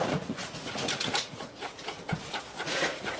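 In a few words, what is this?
knife scraping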